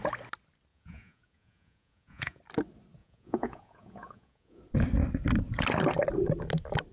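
Underwater knocks and rubbing on the camera housing, with some water gurgling: a few scattered knocks, then a dense rush of them about four and a half seconds in.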